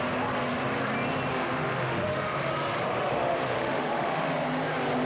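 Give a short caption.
A field of IMCA Modified dirt-track race cars with V8 engines running together around the oval: a steady, layered engine noise with several pitches rising and falling as the cars pass.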